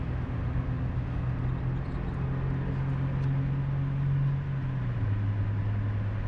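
Volkswagen Golf engine heard from inside the cabin while driving, a steady drone with road noise. The pitch climbs slowly as the car accelerates, then steps down in one drop about five seconds in, at an upshift.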